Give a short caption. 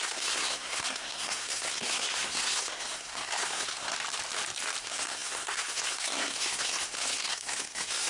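Plastic shipping mailer being torn open and crinkled by hand, irregular crinkling and rustling with a few brief lulls.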